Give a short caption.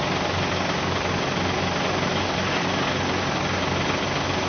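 Large mobile cranes' diesel engines running steadily under load while they hold and swing a suspended railcar, a continuous low throbbing hum.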